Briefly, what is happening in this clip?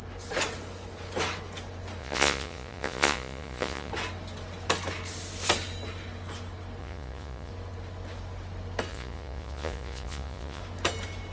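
Slow-moving passenger train of stainless-steel cars: irregular clicks and clunks from wheels and couplers over the rails, over a steady low diesel locomotive rumble.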